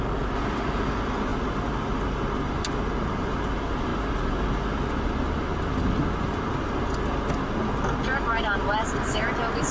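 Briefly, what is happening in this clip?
Steady low rumble of a car's engine and tyres heard from inside the cabin as it creeps along at walking pace, with a few faint, scattered clicks.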